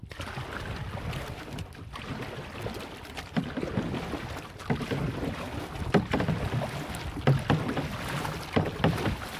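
Water splashing and sloshing around a small bangka moving on the sea, with irregular knocks and wind noise on the microphone.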